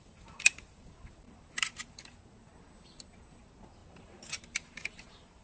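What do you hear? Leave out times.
Irregular small clicks and taps from die-cast metal model cars being handled: hinged doors clicking open and shut and the models knocking on a hard surface.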